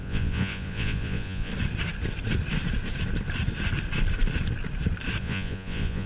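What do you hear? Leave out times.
Mountain bike riding fast down a dirt forest trail: the tyres rumble over the ground, with a constant clatter of clicks and knocks from the bike as it bounces over the surface.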